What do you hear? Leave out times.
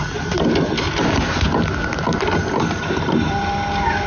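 Panasonic PV-V4022 VHS VCR rewinding a tape: its transport motor whirs.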